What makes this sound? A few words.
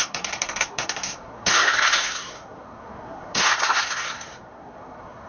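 air pistol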